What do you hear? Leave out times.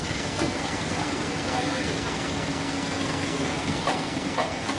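Land Rover Defender engine idling steadily.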